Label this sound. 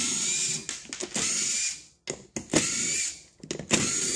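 cordless drill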